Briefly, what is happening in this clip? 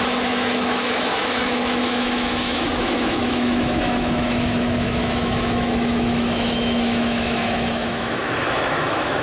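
Jet engines of an Airbus A320neo taxiing at low thrust: a steady whine over a held hum.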